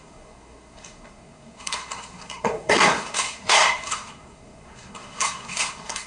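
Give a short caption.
A small package of chainsaw piston rings being worked open by hand: rustling in short bursts, with a few sharper snaps.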